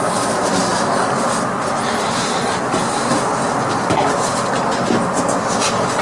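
A leatherette banknote album being handled, shut and laid on a wooden slatted table: light handling noises, then two sharp knocks about a second apart.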